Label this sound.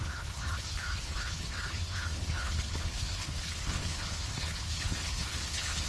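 fountain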